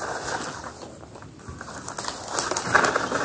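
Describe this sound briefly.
Dry leaves and cut branches rustling and crackling as a man hauls an armful of branches up through leaf litter.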